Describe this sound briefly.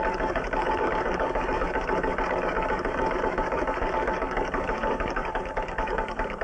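Old black mechanical sewing machine running steadily, its needle clattering in a fast, even stream of stitches.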